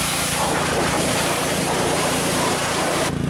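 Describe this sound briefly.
Pressure washer spraying water hard onto a car's engine bay, with the washer's small motor running steadily underneath.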